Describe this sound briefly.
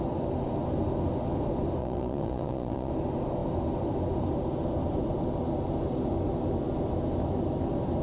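Steady, unchanging drone of the NASA ER-2's single General Electric F118 turbofan engine and the air rushing past, heard from inside the cockpit in high-altitude cruise.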